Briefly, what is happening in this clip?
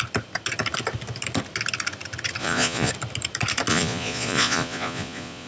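A computer keyboard being typed on.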